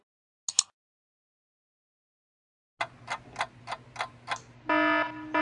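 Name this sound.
alarm clock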